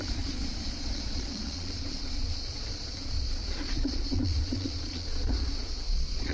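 Wind rumbling steadily on a bike-mounted action camera's microphone while riding a road bicycle, with tyre noise on the asphalt and a few short knocks about four seconds in and near the end.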